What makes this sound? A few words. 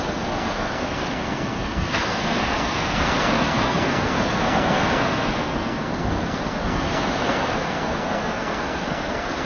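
ocean surf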